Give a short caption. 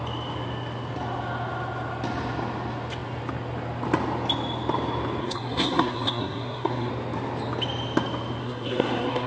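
Tennis rally on an indoor hard court.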